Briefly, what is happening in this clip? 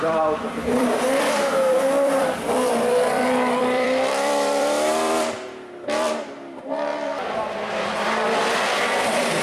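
Hillclimb race car engines revving hard. The pitch rises and falls with throttle and gear changes.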